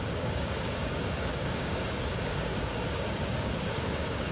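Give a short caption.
Chinda Falls, a broad waterfall about 20 m high and 110 m wide on the Ōno River, giving a steady, even rush of falling water.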